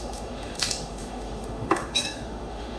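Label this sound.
chestnut peeling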